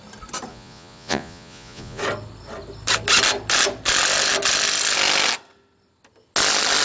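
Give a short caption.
Ratchet wrench and socket working the bolts of a newly fitted exhaust manifold on a 1969 Ford 4000 tractor engine: scattered metallic clicks and knocks.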